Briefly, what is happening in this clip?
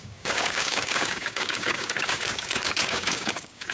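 Thin plastic wrapping crinkling as it is handled and pulled open around ball screws, in three spells with quiet gaps between them.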